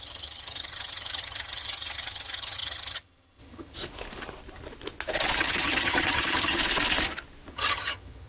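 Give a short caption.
Hand sanding: a small part rubbed on sandpaper fixed to a wooden block.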